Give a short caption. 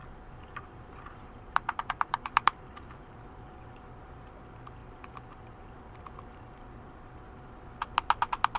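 Small screwdriver turning screws in a Syma X5 quadcopter's plastic body.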